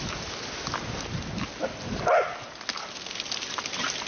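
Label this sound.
dog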